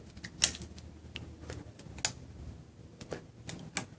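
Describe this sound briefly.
Scattered light clicks and taps, about half a dozen, as a rubber balloon is fitted over the mouth of a glass test tube standing in a wooden rack.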